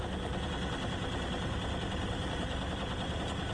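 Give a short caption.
A small boat's engine and hydraulic net-drum winches running steadily with a rapid, even beat while the Danish seine is wound in over the stern.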